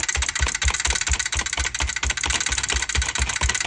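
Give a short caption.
Stencil brush dabbing paint through a stencil onto a paper journal page.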